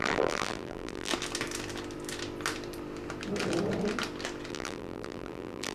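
Foil spice sachet crinkling and crackling as it is slid out of its cardboard box and torn open, a run of sharp clicks and rustles that is loudest about half a second in.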